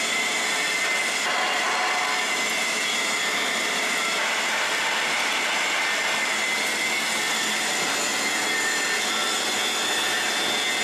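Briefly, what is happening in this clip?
Servo-motor-driven three-fold garbage bag making machine running: a steady mechanical whir and hiss over a constant hum.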